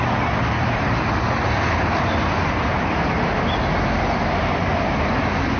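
Steady outdoor background noise: an even low rumble with hiss above it, unchanging throughout.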